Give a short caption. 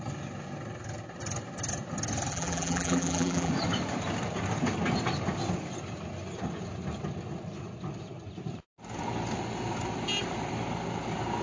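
Four-cylinder diesel engine of a Mahindra 585 DI tractor running as it drives along a dirt track.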